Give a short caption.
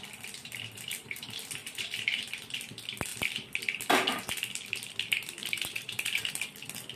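Mustard and cumin seeds sizzling in hot oil in an aluminium kadhai.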